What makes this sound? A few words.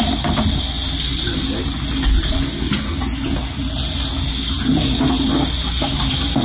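knife, water tap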